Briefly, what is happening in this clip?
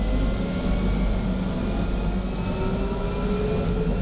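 Inside an Alstom Citadis 302 tram: a steady low rumble.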